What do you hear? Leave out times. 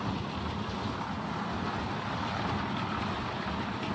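Concrete mixer machine running steadily, with a continuous engine drone and rattle.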